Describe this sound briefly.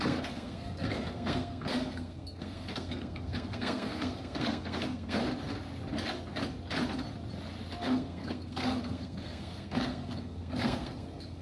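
Hydraulic excavator's diesel engine running steadily while its bucket chops an oil palm trunk into chips, with repeated sharp, irregular knocks and cracks as the bucket bites into the fibrous wood.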